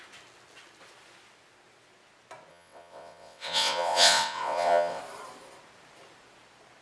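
Handling noise of hard parts and tools on a workbench: a few light clicks about two and a half seconds in, a louder clatter lasting about a second and a half soon after, and two short clicks near the end.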